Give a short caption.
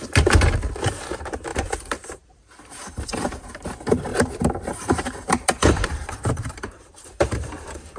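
The center console armrest assembly of an Audi A8L being worked loose and lifted out after its Torx screws are removed.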